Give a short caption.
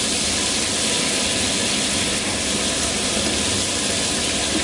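Cut squid pieces sizzling in oil in a nonstick frying pan, stirred with a spatula, with a few light taps of the utensil on the pan.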